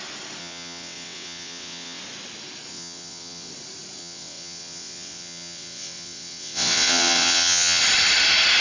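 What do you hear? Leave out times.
CNC plasma torch cutting a steel pipe.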